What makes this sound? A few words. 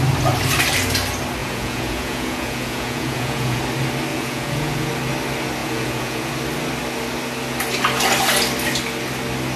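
machine hum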